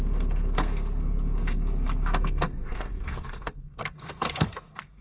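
A Ram pickup's engine idling with keys jingling and clicking in the ignition. About two and a half seconds in the engine shuts off, leaving only scattered key clicks.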